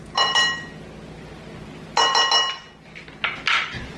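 Glass jars clinking as they are handled on a stone countertop: one ringing clink about half a second in, two more in quick succession a little after two seconds, then a few lighter clicks near the end.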